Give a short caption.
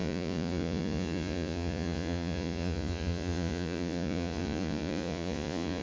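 Freight train cars rolling past on the rails, a steady, even noise throughout.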